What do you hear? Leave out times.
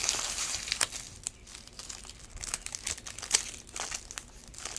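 2013 Panini Prizm Baseball foil card packs crinkling as they are handled and torn open, with cards shuffled in hand.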